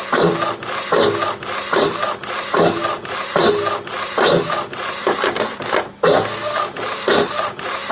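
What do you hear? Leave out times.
Epson Stylus Photo R1900 inkjet printer, converted for direct-to-garment printing, printing on a T-shirt.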